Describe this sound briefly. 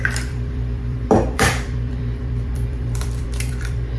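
Eggs being cracked against a mixing bowl and their shells pulled apart: several sharp cracks and clicks.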